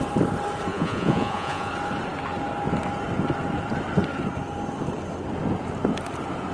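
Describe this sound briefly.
Wind buffeting the microphone in uneven gusts over waterfront ambience.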